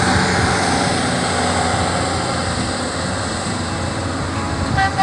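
Road traffic running steadily on a hill road, with a vehicle horn sounding short toots in quick succession about five seconds in.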